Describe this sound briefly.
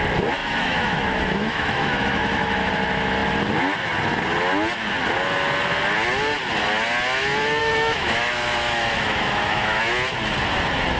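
Ski-Doo Mach Z snowmobile's two-stroke engine, ported by hand, revving up and down again and again under way.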